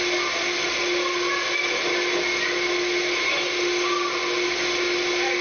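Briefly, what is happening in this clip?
Steady hiss with a constant hum tone, as from worn videotape audio, with faint children's shouts and chatter underneath.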